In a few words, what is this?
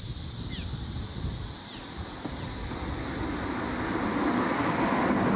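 car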